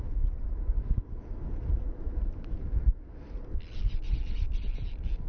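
Wind buffeting the microphone with a gusting low rumble. About three and a half seconds in comes a high-pitched buzz lasting under two seconds.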